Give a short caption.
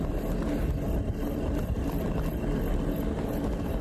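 Steady rumble of bicycle tyres rolling on a concrete path, mixed with wind buffeting the microphone while riding.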